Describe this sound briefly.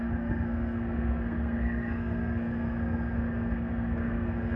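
JR Kyushu 813 series electric train running at a steady speed, heard from inside the driver's cab: a low rumble of wheels on rail with a steady, unchanging hum over it.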